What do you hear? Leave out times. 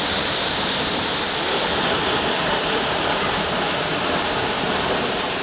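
Waterfall pouring down a rock face into a plunge pool: a steady rush of falling water.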